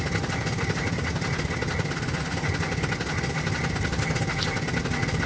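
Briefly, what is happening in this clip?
Steady low hum of a motor running, unchanging throughout.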